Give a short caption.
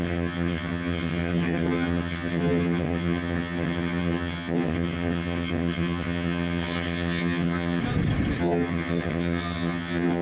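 M270 MLRS launcher's diesel engine running at idle, a steady rumble broken by irregular gusts of wind on the microphone.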